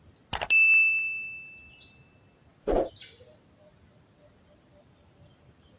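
Two quick sharp knocks, then a ringing ding that fades away over about two seconds; a single louder knock follows about two and a half seconds in, with faint short high chirps in the background.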